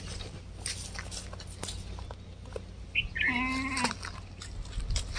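A Kota goat bleats once, a short call a little over halfway through, over faint clicking and rustling on dry straw.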